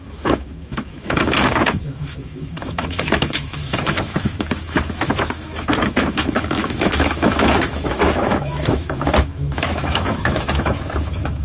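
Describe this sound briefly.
Paper shopping bag rustling and crinkling in irregular bursts as folded clothes are pulled out of it and handled, over a low steady hum.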